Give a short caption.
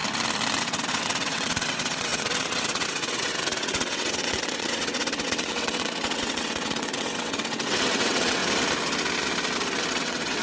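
Small two-stroke gas engine running steadily.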